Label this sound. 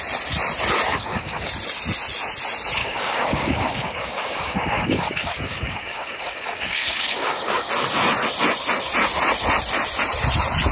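hiss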